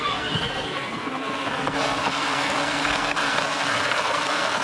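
Power Wheels John Deere Gator ride-on toy driving, its electric drive motors and gearbox whining under a steady rushing noise. The pitch wavers in the first second, then settles into a steady whine.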